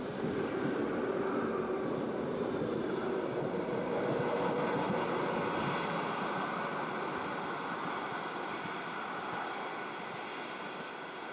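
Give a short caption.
ER9M electric multiple unit running past along the platform.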